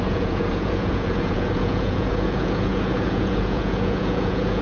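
Engine of an old yellow crawler bulldozer running steadily at an even speed.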